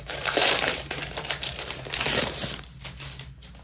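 Clear plastic shrink wrap crinkling and rustling as it is peeled off a boxed set, in a run of loud bursts that dies away after about three seconds.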